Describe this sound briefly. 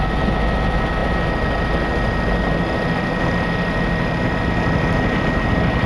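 Steady, loud cabin drone of a small sightseeing aircraft in flight, engine and rotor noise heard from inside, with a constant high whine over it.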